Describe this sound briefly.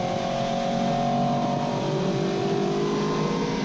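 Aprilia Tuono V4 1100 Factory's V4 engine, through an Akrapovic exhaust, running hard under way, its note rising and falling again and again as the bike accelerates and backs off.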